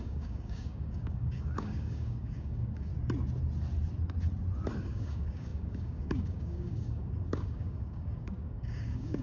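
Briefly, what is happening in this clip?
Tennis rally.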